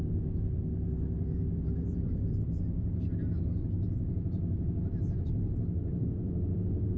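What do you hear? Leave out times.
Inside the cab of a Volkswagen Saveiro pickup cruising on a highway: steady engine and road drone, with a humming tone that wavers slowly in pitch.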